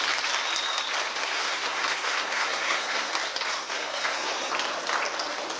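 Audience applauding, many hands clapping together, easing off slightly near the end.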